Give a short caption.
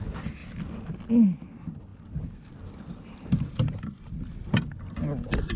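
Wind buffeting the microphone over a steady low rumble of water around a plastic fishing kayak.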